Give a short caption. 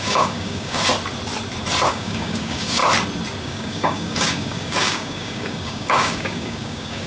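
Chef's knife chopping an onion on a wooden cutting board.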